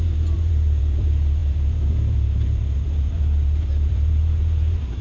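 Jeep engine idling close to the microphone, a steady low rumble that drops off about four and a half seconds in.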